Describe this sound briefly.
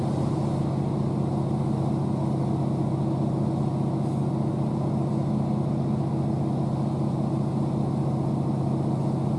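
Steady low drone of a Class 769 train's underfloor MAN D2876 six-cylinder diesel engine together with wheel and track noise, heard inside the coach.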